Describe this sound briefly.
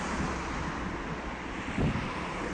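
Steady city street traffic noise, with vehicles passing and the sound swelling and easing as they go by.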